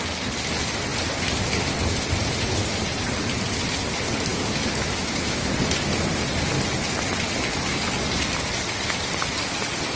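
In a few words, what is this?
hailstorm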